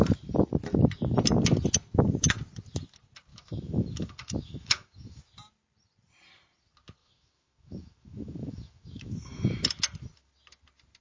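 Ratchet wrench clicking and metal tools knocking on the exposed rocker arms of a Caterpillar 950F loader's diesel engine, among stretches of rumbling handling noise on the microphone, with a quiet pause around the middle.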